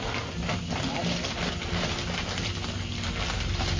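Plastic dog-food sack crinkling and rustling as its opened top is folded over to close it, in small scattered clicks.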